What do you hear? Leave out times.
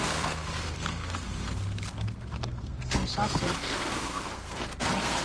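Plastic bin bags rustling and crinkling as rubbish is rummaged through inside a wheelie bin, in two long stretches, over a steady low hum.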